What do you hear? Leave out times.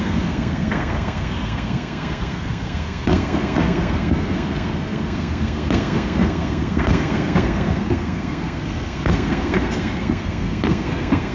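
Aerial fireworks display.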